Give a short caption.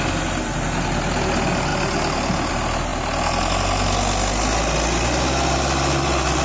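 Belarus MTZ-510 tractor's diesel engine running steadily at idle.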